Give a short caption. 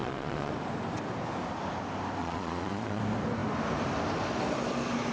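Street traffic noise with a Jaguar XKR-S's supercharged V8 running at low speed as the car moves off slowly in traffic.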